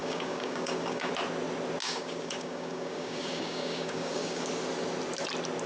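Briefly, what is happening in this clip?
Scattered light clicks and taps of kitchen items being handled on a counter, a small plastic carton cap and a wooden spoon in a pot among them, over a steady low hum.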